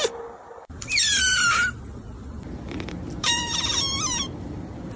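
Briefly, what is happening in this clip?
Kittens meowing.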